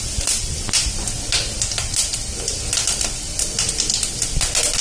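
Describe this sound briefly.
Cumin seeds frying in hot ghee and oil in a stainless steel kadai, a steady sizzle with sharp pops as the seeds crackle.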